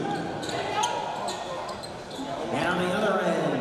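Basketball dribbled on a hardwood court during a game, bouncing about twice a second, with shouting voices echoing in a large gym.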